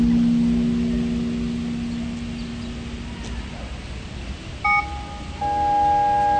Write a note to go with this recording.
BuckyMedia, performance by Farmers Manual, Berlin, Alexanderplatz, tuned city, 03.07.2008, 16:45, people moving the bucky ball all over the place. wireless contact microphones transmit the vibrations, a dj remixes simultaneously with various soundtracks, Buckymedia is a work conceived by Farmers Manual as 80-sided, 5m diameter bucky balls, in reference to the architect and visionary Richard Buckminster Fuller. By moving these structures, the viewers can navigate through different interpretations of real and virtual spaces and time. Metaphorically speaking the big balls represent the globe, the net, and the circular communication of the web. As physical object they are a space within a space, it is an offer of a different type of architecture, one that is circular, expendable and infinite. Their meaning is created in the moment when a viewer is interacting with them - walking into and through them, standing within them, watching or even touching them.